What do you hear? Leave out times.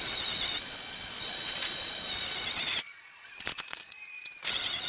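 Lawn mower running, sped up by the timelapse into a high, wavering whine that cuts in and out abruptly several times.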